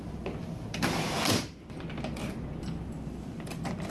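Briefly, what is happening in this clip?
Plastic buckets knocking and rattling as they are pushed into place in the hood of a Rubbermaid housekeeping cart.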